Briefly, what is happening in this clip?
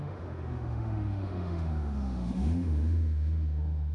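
A car engine running loud and close, its pitch slowly climbing and falling a few times.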